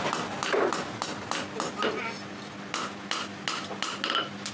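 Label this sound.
hammer on anvil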